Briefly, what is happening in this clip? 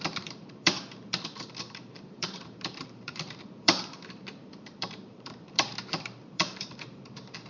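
Typing on a computer keyboard.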